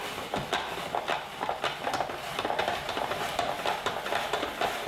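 Hand-crank plastic spiralizer turning a zucchini against its spaghetti blade: a continuous crunchy crackle with many small clicks as the zucchini flesh is cut into long strands.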